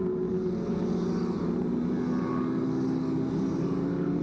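Kawasaki ZX25R's 250 cc inline-four engine running loud through a racing exhaust while riding, the engine note holding fairly steady and edging up in pitch in the middle.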